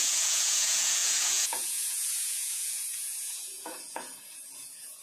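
Onion masala sizzling in a non-stick frying pan just after a splash of water is poured in, loud at first and fading away. A wooden spatula stirring the masala gives a few short scraping strokes against the pan in the second half.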